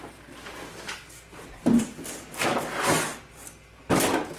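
Cardboard box being handled and unpacked: a loud thump a little over one and a half seconds in, plastic packaging rustling, then another sharp knock near the end.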